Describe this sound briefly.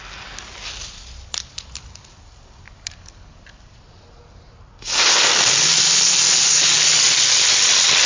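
Keller Brummkreisel ground spinner fireworks firing one after another.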